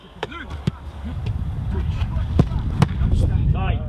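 Footballs being struck during a shooting drill: four sharp thuds, two close together about half a second in and two more in the second half. From about a second in, wind rumbles on the microphone.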